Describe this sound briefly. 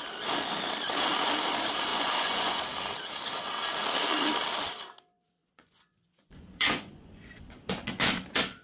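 Power drill with a step drill bit boring through a steel plate.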